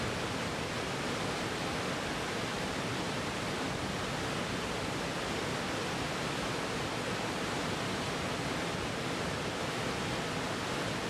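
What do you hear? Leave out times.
A tiered waterfall cascading over rock ledges into a pool: a steady, unbroken rush of water.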